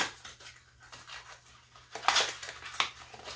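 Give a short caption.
A small cardboard product box being handled and opened.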